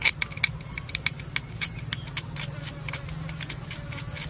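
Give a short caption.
Kitchen knife scraping the scales off a Boeseman croaker on a wooden chopping board, in quick repeated rasping strokes, with a few more strokes a little later.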